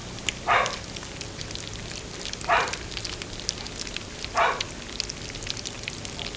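Shetland sheepdog puppies lapping and smacking at wet puppy mash of rice cereal and canned food: a steady patter of small wet clicks. Three short whimpers come through it, about two seconds apart.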